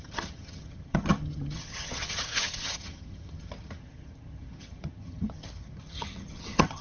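Plastic shrink-wrap being torn off a sealed trading-card box and crinkled in the hands, with a few sharp knocks and taps from the cardboard box being handled.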